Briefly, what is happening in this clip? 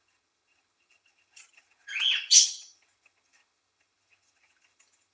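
A peach-faced lovebird chewing and shredding a cardboard tube with its beak: faint, scattered crunching and tearing clicks.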